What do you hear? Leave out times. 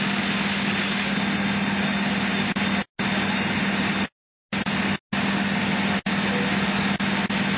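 Steady, loud running of fire apparatus at a working fire.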